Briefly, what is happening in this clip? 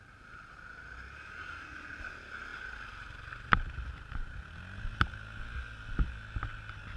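Dirt bike engines running at low speed through mud.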